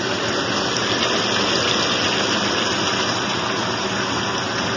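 Chicken simmering in hot oil in a nonstick pan with a little water just added, giving a steady sizzling, bubbling hiss. A light tap sounds near the end.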